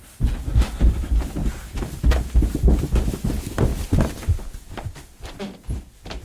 FX Footsteps Upstairs 01
walk, footstep, foley, step, steps, shoe, foot, footsteps